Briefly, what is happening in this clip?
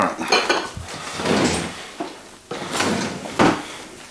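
Dishes and cutlery clattering: scattered knocks and clinks of plates, bowls and utensils being handled and set down.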